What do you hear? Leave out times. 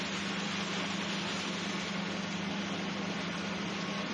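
A small boat engine running steadily at idle with a low hum and hiss.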